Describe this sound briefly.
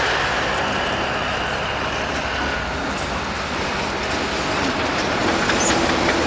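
Diesel earthmoving machinery working: a hydraulic excavator and a MAN dump truck running, with rock clattering and rattling into the truck's steel tipper body.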